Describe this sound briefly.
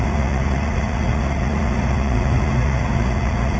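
Cessna 172's piston engine and propeller droning steadily in flight, mixed with a constant rush of wind over the strut-mounted camera.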